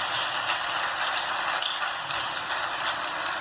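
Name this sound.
crowd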